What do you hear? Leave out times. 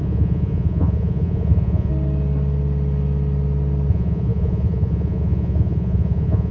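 Cat 262D skid steer's diesel engine running steadily under throttle.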